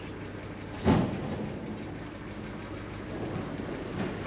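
1973 Chevy C65 fuel truck's engine idling with a steady low drone. A sharp thump about a second in is louder than the engine, and a lighter knock comes near the end.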